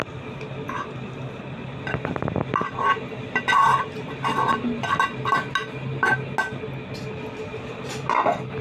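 A metal spoon scraping shredded chicken masala out of a non-stick frying pan onto a plate, knocking and clinking against the pan rim and plate. A quick run of taps comes a little past one and a half seconds in, followed by a string of short ringing clinks.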